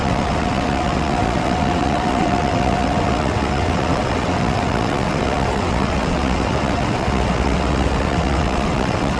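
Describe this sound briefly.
Ship's engine room machinery running: a loud, steady mechanical noise of engines, generators and pumps blended together, with a low hum and a faint steady whine that comes and goes.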